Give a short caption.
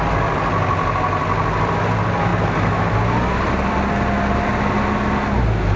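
Off-road cab-over truck's engine working hard as it crawls through deep mud.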